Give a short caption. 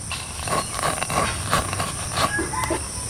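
Stone roller crushing dry-roasted whole spices and dried chillies coarsely on a shil grinding stone.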